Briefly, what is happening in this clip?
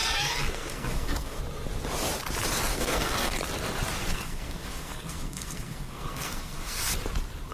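Irregular rustling and scuffing of heavy winter gloves and clothing as a just-caught bluegill is landed and handled on snow-covered ice.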